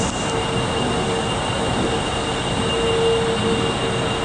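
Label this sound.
subway train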